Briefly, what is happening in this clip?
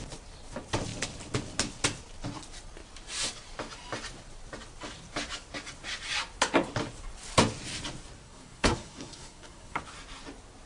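Hands kneading soft baklava dough in a stainless steel bowl: rubbing and squashing sounds with scattered short knocks against the bowl.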